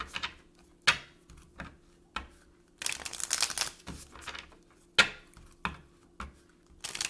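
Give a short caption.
A tarot deck being shuffled by hand.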